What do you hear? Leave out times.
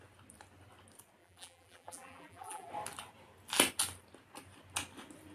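Close-up eating sounds.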